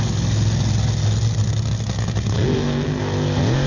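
Top Fuel dragster's supercharged nitromethane V8 running loud and steady, then rising in pitch twice over the last second and a half as the car goes into its burnout.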